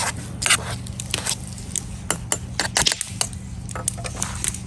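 Metal spork stirring in a small camping pot of soup and clinking against its sides: a string of sharp clicks, thickest about two to three seconds in, over a steady low hum.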